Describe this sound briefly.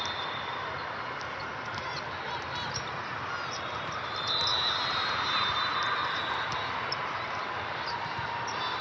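Volleyball match sound in a gym: a steady murmur of players and spectators, with the sharp knocks of the ball being hit and bouncing on the hard court.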